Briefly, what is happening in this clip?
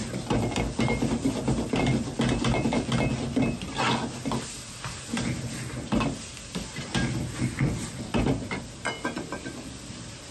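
Minced pork and onion sizzling in a wok while a metal utensil is stirred through it, scraping and clanking against the pan.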